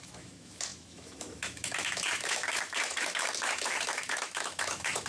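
Audience applauding: a few scattered claps at first, thickening into steady clapping from many hands about one and a half seconds in.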